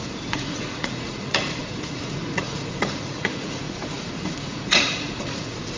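Metal spatula tapping and clinking against a steel ice-cream cold plate as frozen ice cream is spread thin: irregular sharp clicks, with one loud ringing clank about four and a half seconds in, over a steady low hum.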